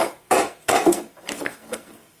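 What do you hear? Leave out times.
Metal clinks and knocks as tools and parts of a small benchtop horizontal milling machine are handled during teardown.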